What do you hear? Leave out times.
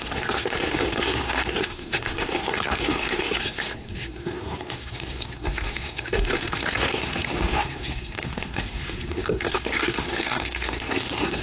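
Dry yellow dirt chunks crumbled and snapped apart by hand over a bucket of water: irregular crackling and crunching, with crumbs and powder dropping into the water.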